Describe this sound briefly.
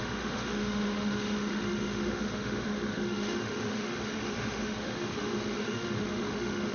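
Steady mechanical hum of an idling engine.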